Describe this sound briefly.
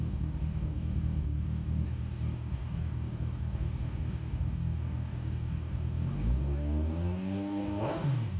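Kawasaki Z1000 Sugomi's inline-four running through an Akrapovic megaphone exhaust: steady idle.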